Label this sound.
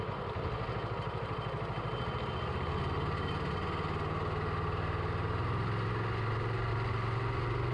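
boat engine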